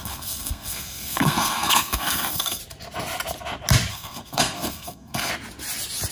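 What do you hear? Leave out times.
A cardboard box and its paper leaflet being handled: rustling and rubbing of card, broken by a few sharp taps and clicks.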